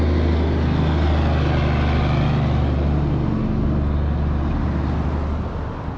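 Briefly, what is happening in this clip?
Road traffic passing, cars and trucks.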